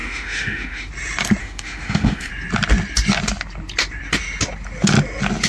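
Someone chewing a soft gummy candy stick after dipping it in sour gel: irregular wet mouth clicks and smacks, the loudest cluster a little past the middle.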